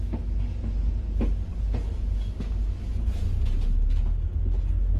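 Scania gas bus on the move, heard from inside: a steady low engine and road rumble with scattered knocks and rattles from the bodywork, growing slightly louder about halfway through.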